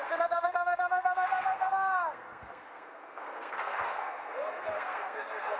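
A trackside spectator's long shouted cheer, one high call held for about two seconds that then falls away, over a faint background of crowd and course noise; a shorter call follows about four and a half seconds in.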